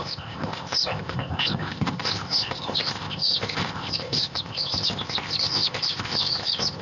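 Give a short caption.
A brood of day-old domestic chicks (Brahma, Cochin bantam, Sultan and İspenç) peeping constantly.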